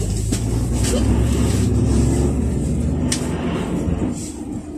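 Cabin noise inside a moving GAZelle Next minibus: its Evotech 2.7-litre engine running on LPG under a low road rumble, with a few sharp rattling clicks. The rumble dips briefly near the end.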